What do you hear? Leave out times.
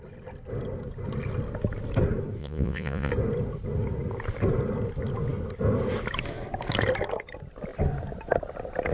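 Muffled underwater noise picked up by a submerged camera: water churning and gurgling against the housing, with scattered knocks and clicks throughout.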